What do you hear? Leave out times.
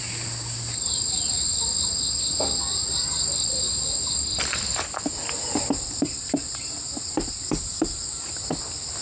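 Insects chirring in a steady high drone, with sharp taps and knocks from hands working on or around jackfruit.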